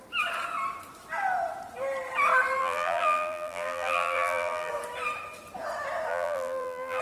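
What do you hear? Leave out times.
A pack of beagles baying in overlapping, drawn-out calls with no break, the cry of hounds running a rabbit's track.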